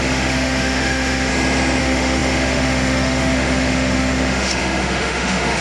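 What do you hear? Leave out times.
The diesel engine of a 1998 Daewoo SL55 mini excavator running steadily.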